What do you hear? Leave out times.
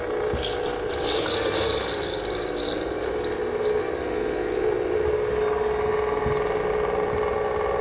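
Kuis K-500n electric burr coffee grinder.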